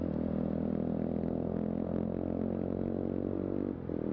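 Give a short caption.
TVS Apache RTR 200's single-cylinder engine running loud through an aftermarket Akrapovič slip-on exhaust while riding. The exhaust note climbs and falls with the throttle and gear changes.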